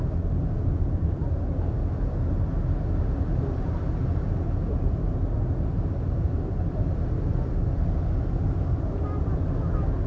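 Steady low rumble of a car ferry under way, heard from its open deck, even throughout with no sudden events.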